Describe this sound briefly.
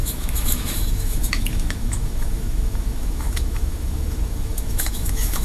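Small scattered clicks and scrapes of a B7971 Nixie tube's pins being pushed into the socket pins of a circuit board by hand.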